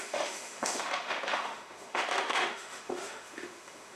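A 2-liter plastic soda bottle being handled: its cap is worked and the bottle tipped up to pour, giving a few short scraping and plastic handling noises spread through the clip.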